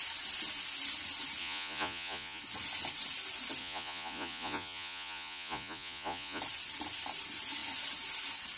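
Small boiled potatoes sizzling steadily in shallow oil in a nonstick kadhai as they fry to golden, with a silicone spatula scraping and knocking against the pan in short clicks as they are stirred.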